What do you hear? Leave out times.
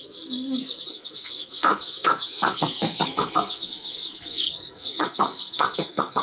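A flock of young chicks peeping continuously: many overlapping, high-pitched little peeps. Runs of quick, lower-pitched sounds come and go several times over the peeping.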